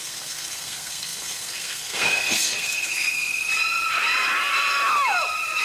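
A shower's spray hisses steadily. About two seconds in, shrill high sustained strings stab in over it, with short falling shrieks in the last seconds, as a woman screams.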